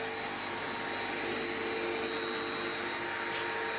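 22 kW two-pole three-phase induction motor running unloaded at about full speed on a variable frequency drive: a steady whir with several steady hum tones, running as it should.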